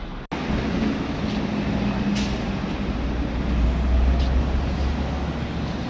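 Downtown street traffic: a city bus's engine running as it passes, with cars going by. The sound drops out for an instant about half a second in.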